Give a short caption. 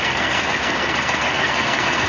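2001 Peterbilt 378 semi tractor's diesel engine running steadily as the truck drives slowly around a lot.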